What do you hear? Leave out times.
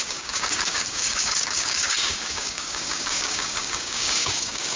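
Wild turkeys calling: a long string of short, clipped calls, many dropping in pitch.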